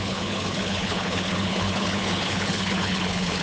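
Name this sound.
diesel locomotive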